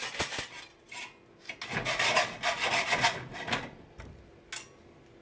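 Hacksaw cutting through a double-walled stainless steel bottle in a vise: a run of rasping strokes, a pause, then a faster, louder run about one and a half to three and a half seconds in. The sawing then stops, leaving a few short clicks, as the cut comes through.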